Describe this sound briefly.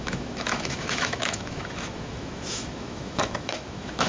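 Wax-paper trading-card pack wrapper crinkling and cardboard sticker cards sliding and flicking against each other as they are handled.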